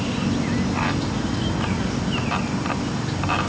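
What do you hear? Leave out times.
Mallard ducklings peeping now and then in short, high chirps over a steady low background rumble.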